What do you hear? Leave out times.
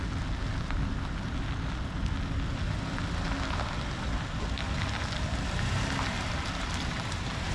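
Wind buffeting the microphone.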